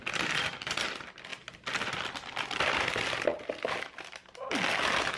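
A plastic potato bag crinkling as it is handled and shaken, with baby potatoes tumbling out and knocking into a plastic mixing bowl a little past the middle.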